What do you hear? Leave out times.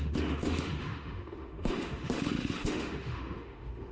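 Fireworks display.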